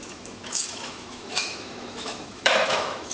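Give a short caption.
Kitchenware clattering: irregular sharp knocks and clinks.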